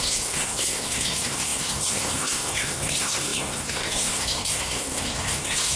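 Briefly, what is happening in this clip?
Heavy rain falling steadily.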